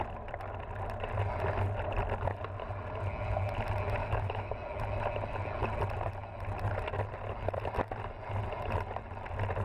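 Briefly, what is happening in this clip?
Mountain bike riding over a dry dirt trail: steady noise of knobby tyres rolling over dirt and loose stones, with the bike rattling over the bumps.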